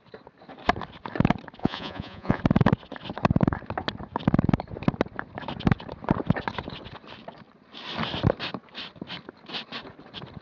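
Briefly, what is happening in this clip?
Mountain bike rattling and knocking as it is ridden slowly over rough, rocky trail, picked up through the handlebar-mounted camera.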